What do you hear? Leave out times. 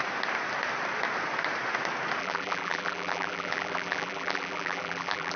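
Audience applauding steadily, with many individual sharp claps standing out from the general clapping.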